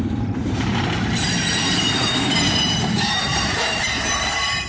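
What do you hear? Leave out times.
Double-stack container cars of a freight train rolling past close by: a steady rumble of wheels on rail.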